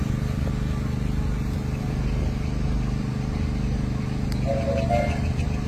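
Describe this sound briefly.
Ford Model TT's four-cylinder engine running steadily with a low hum.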